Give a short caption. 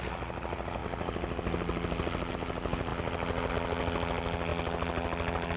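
Bell 505 Jet Ranger X helicopter, its turboshaft engine and two-blade main rotor running steadily through an approach, a low hover and setting down on grass with the rotor still turning.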